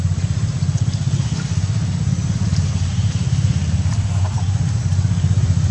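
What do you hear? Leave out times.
Shallow stream water sloshing and splashing as a monkey moves in it.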